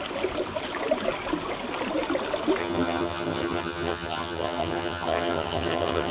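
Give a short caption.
Shallow river water trickling and splashing over rocks, a steady noisy wash dotted with small clicks.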